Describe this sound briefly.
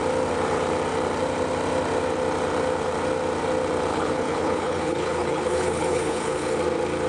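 Yamaha YZR-M1 MotoGP inline-four engines running steadily on paddock stands.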